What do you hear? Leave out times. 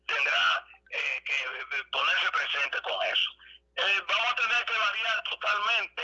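A man speaking over a telephone line in continuous phrases with short pauses; the voice is thin, with little low end.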